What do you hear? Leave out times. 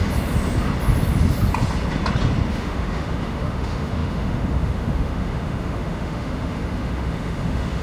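Korail electric train passing close by, its wheels clicking over the rail joints over a steady rumble.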